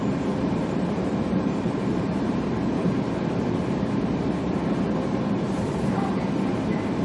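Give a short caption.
E2-series Shinkansen traction motors whining as the train brakes into a station, heard inside the car.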